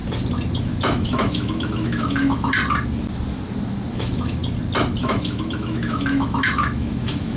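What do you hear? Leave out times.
Glass clinks and taps of a liquor bottle and glasses being handled on a table, with liquor poured into a glass. The clinks come singly and irregularly, several of them.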